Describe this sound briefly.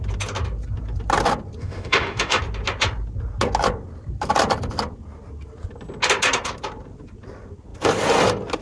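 Irregular clicks, clinks and thunks of hand tools and metal being handled: sockets and a plastic socket-set case, and knocks against the sheet-metal blower housing of a ducted air conditioner's indoor unit. They come in short bursts with brief pauses between.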